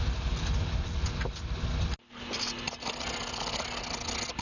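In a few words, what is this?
power tool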